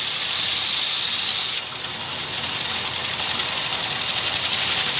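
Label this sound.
belt grinder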